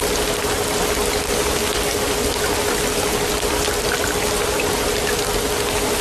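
Recorded rain used as the cover sound of a subliminal audio: a steady hiss with scattered drop ticks, over one steady held tone.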